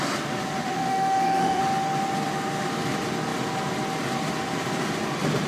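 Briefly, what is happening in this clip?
Class 323 electric multiple unit running at speed, heard from inside the carriage: a steady rumble of wheels on track with a faint whine from the traction equipment.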